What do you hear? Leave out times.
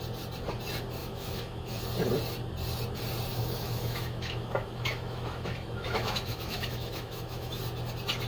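A rag wiping and rubbing over a metal disc in short intermittent strokes, over a faint steady low hum.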